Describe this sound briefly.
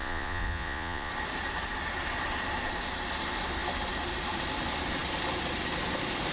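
English Electric Class 37 diesel locomotive running under power as it approaches and passes, its engine noise growing steadily louder, with a steady high whistle over it.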